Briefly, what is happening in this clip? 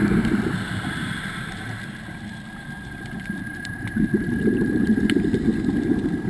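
Scuba diver's regulator breathing heard underwater.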